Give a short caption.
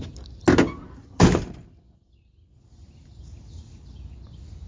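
Car door of a 1957 Chevrolet Bel Air sedan being shut.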